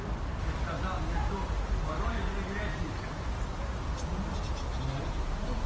Foley, Village, Roomtone, Russia
Empty, Quiet, Room, Roomtone, Russia, Tone, Village